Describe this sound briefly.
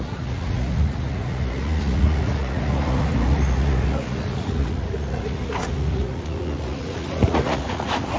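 A motor scooter passing close by.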